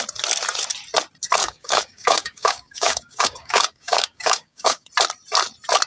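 Cut fish pieces being tossed in a stainless steel bowl to coat them with salt and turmeric: a rhythmic swish and slap about two to three times a second, stopping near the end.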